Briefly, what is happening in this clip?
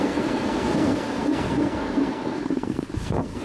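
Snowboard running over rough, crusty snow: a steady, rumbling scrape, with wind buffeting the microphone.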